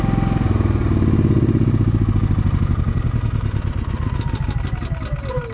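Genmax GM10500iETC inverter generator's 458 cc four-stroke engine, running on natural gas, is switched off and winds down. Its firing pulses slow and spread out, and a whine falls steadily in pitch over the last couple of seconds.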